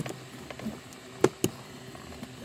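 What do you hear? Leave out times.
Light handling of a woven plastic bag strap on a cutting mat: scattered small taps, clicks and brief rubbing sounds as it is smoothed and pressed along its length, over a steady low electrical hum.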